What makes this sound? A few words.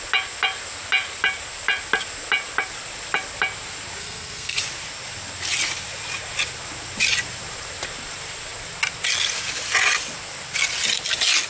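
knocking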